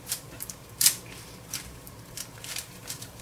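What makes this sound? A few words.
food mixing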